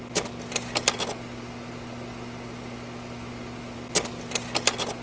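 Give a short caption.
Slide projector running with a steady hum.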